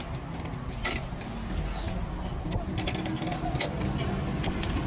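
Badminton racket stringing by hand on a stringing machine: a few sharp clicks and ticks as the string is pulled through and the machine's clamps and tension head are handled, over a steady low rumble.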